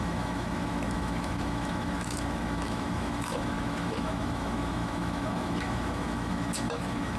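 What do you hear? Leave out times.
Close-up eating sounds: flatbread being torn by hand and chewed, heard as scattered short clicks and smacks, over a steady machine hum that runs throughout.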